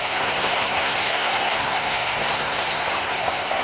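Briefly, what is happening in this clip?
Pot of meat and tomatoes boiling on a gas stove, giving a steady bubbling hiss; the tomatoes have cooked soft.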